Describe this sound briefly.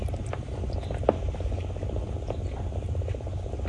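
Cat purring steadily, a fast fine rhythm.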